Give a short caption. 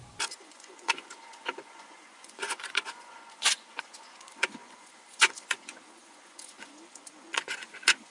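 Small hard parts of a model train set being handled: irregular sharp clicks and light rattles.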